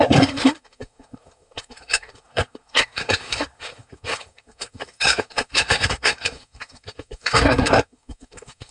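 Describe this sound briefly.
Irregular knocks, scrapes and clattering of loose material being handled, dragged and dropped by hand, as when clearing debris.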